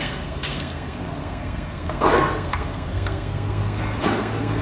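Light metallic clicks and taps as valves and small parts are handled and fitted into an aluminium cylinder head, with a louder scrape a little over two seconds in and a softer one just after four seconds. A low steady hum comes in about three seconds in.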